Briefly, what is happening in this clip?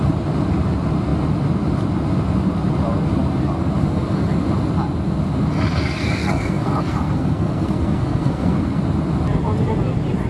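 Steady low roar of a Boeing 747's engines and rushing air, heard inside the passenger cabin during the approach with the flaps extended.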